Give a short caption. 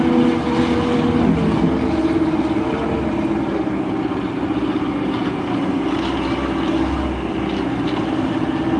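Diesel engine of a self-loading concrete mixer truck running under load, a steady drone whose pitch shifts up and down a few times as it works.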